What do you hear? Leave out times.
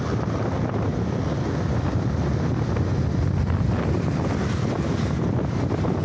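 Wind buffeting the microphone on a moving motorbike, with the bike's engine running steadily underneath.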